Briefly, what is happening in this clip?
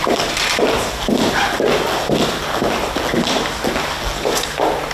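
Footsteps on a hard marble floor.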